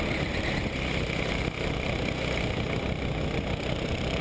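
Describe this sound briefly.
Go-kart engine running hard from the driver's seat, its pitch rising and falling as the kart accelerates and slows through the corners.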